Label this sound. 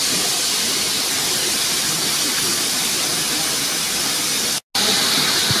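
steam locomotive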